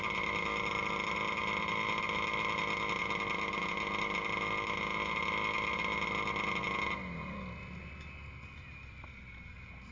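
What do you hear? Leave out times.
Snowmobile engine running steadily at a fast idle.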